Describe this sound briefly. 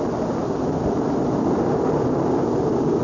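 Steady jet-aircraft engine noise in flight.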